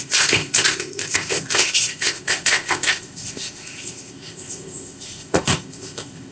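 Hand-twisted pepper mill grinding pepper over the dish: a quick run of dry ratcheting clicks, about six a second, that stops about two and a half seconds in. A single knock follows near the end.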